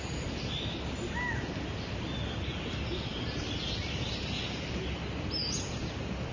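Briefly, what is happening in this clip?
Outdoor ambience.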